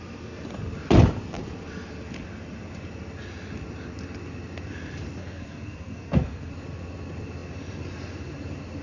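Two car doors slamming shut, one about a second in and another about six seconds in, over steady background noise.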